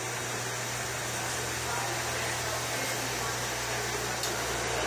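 Jackson commercial undercounter dishwasher running, giving a steady low hum under an even wash of mechanical noise.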